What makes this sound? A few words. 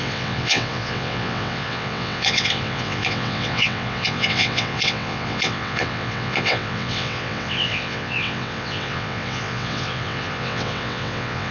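light bracket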